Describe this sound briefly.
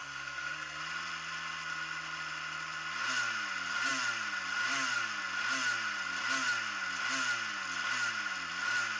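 Superkart's two-stroke engine running with the kart standing still: a steady fast idle.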